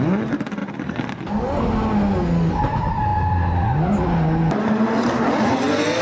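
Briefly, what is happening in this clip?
Drift cars' engines revving hard, the pitch climbing and falling again and again as they slide, with tyres squealing on the tarmac.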